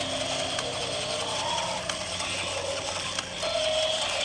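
Gear motor of a battery-powered walking toy velociraptor, clicking and ratcheting steadily as it walks.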